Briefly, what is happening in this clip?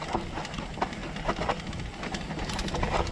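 Mountain bike riding on a dirt trail: tyres rolling over the ground, with a run of uneven clicks and rattles from the bike as it goes over bumps.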